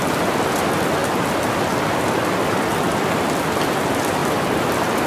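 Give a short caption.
Steady rain falling on a window pane: an even hiss with scattered faint ticks of single drops striking the glass.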